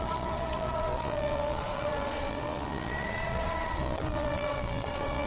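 Electric park-jet motor and propeller of an RC plane in flight, a steady whine whose pitch slowly wavers up and down as it flies. A low rumble lies underneath, and two sharp clicks come near the end.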